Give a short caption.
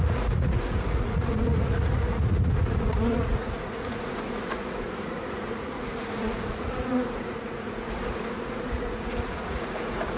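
Honeybees from a package buzzing in a steady hum around an open hive box.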